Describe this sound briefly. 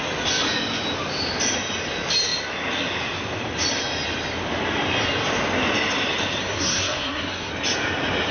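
Double-stack intermodal freight train rolling steadily past, its steel wheels running on the rails. High wheel squeal comes and goes, and irregular clicks mark the wheels crossing rail joints.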